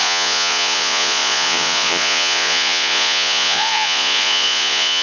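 Jet engines of an airliner running with a steady, loud roar.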